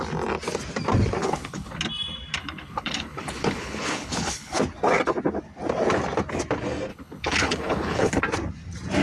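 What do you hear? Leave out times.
Irregular clicks, knocks and rattles of hand tools and car dashboard parts being handled during work on a car interior, with two brief high squeaks.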